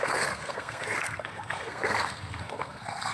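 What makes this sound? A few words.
wading splashes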